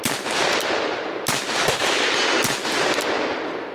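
Pietta-built EMF Pony Express single-action revolver in .357 Magnum/.38 Special being fired: four sharp shots about 1.2 s apart, each followed by ringing echo that fills the gaps between them.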